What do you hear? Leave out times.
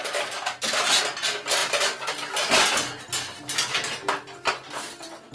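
Thin sheet-metal panels of an air conditioner clanking, rattling and scraping as they are wrenched apart and handled, a dense run of metal knocks with no pause.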